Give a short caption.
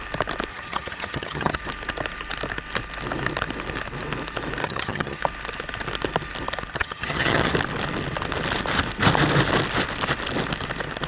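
Rain pattering steadily, a dense hiss of fine drops, heard through a camcorder microphone.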